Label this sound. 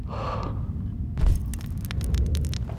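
thud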